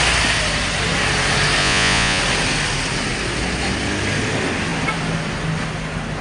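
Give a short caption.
Street traffic noise.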